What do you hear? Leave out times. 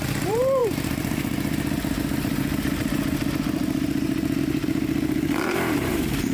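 Ducati Panigale V2's 955 cc V-twin, fitted with a full titanium exhaust, idling steadily.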